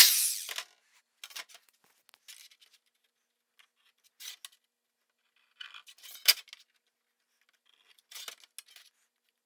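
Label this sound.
jigsaw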